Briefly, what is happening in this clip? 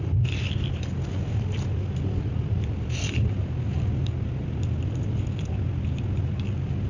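Plastic beads clicking lightly against each other as they are handled and threaded onto a cord, a few scattered clicks and one soft knock over a low steady hum.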